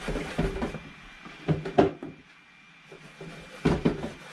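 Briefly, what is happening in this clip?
A rag dabbed and pressed against a painting on an easel, giving a few sharp knocks and soft rubbing.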